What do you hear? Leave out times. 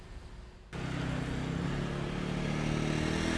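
Low street rumble.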